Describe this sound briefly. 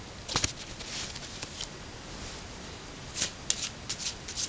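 A deck of playing cards being shuffled and handled by hand.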